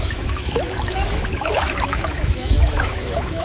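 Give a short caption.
Floodwater lapping and trickling against a small boat moving slowly through it, over a low uneven rumble, with a couple of short knocks.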